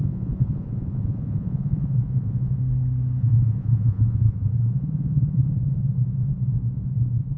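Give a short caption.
Dodge Challenger R/T's 5.7-litre Hemi V8 running at low city-driving speed, heard from inside the cabin. The engine note dips and climbs several times as the car eases off and picks up again, with a few quick rises and falls in pitch and a few short sharp sounds over the top.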